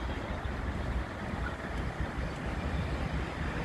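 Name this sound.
train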